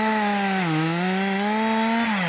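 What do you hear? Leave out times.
Petrol chainsaw at full throttle cutting into a standing tree trunk to fell it, the engine note sagging and wavering as the chain bites into the wood.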